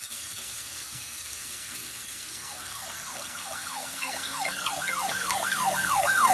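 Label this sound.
siren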